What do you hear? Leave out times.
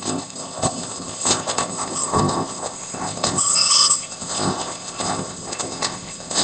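Bullock cart drawn by two bulls and loaded with granite stones, rolling past on grass: irregular hoof steps, with knocks and rattles from the cart.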